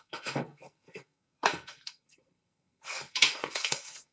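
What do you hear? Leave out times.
Cardboard boxes and packaging rustling and scraping as a hobby box of trading cards is pulled from its cardboard shipping case and handled: a run of irregular scuffs and crinkles.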